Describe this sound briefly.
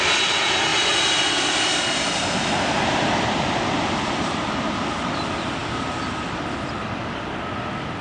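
Jet engines of a FedEx Boeing 767-300F freighter on approach to land: a steady rush with a high fan whine that grows as the aircraft comes closer.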